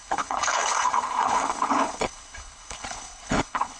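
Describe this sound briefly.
Fishing net being hauled by hand out of a river over the side of a wooden dugout boat: river water splashes and sloshes off the net in two main bursts, with scattered small knocks and clicks of net and hands against the boat in between.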